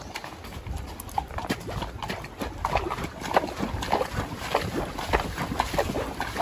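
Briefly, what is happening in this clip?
Horse hooves walking through a shallow, rocky creek: an uneven run of splashes and hoof clops on stones.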